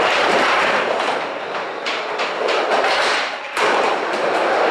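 Skateboard riding an indoor mini ramp: wheels rolling on the ramp under a run of knocks and taps from the board, with one sharp knock a little before four seconds in.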